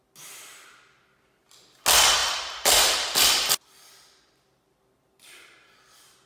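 A weightlifter's short, hissing breaths as he presses a barbell overhead from a seated position. About two seconds in there is a much louder rush of noise in three quick pushes, lasting under two seconds.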